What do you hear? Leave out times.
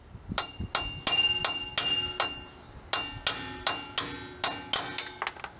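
A small sledgehammer strikes steel wheel studs in a car's rear hub, driving out the stripped studs.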